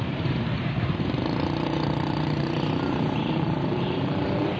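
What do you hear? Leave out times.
A motor vehicle engine running.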